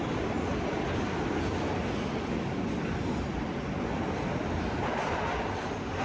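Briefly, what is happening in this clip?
New York City subway L train running, heard from inside the car.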